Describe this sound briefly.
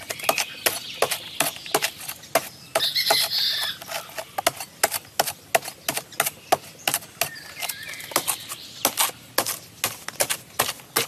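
Machete chopping into a soft, fibrous banana-tree trunk.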